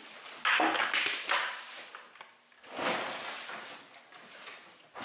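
Red hard-shell equipment cases being handled: a quick cluster of knocks and clatter about half a second in, then a rustle of plastic sheeting a couple of seconds later.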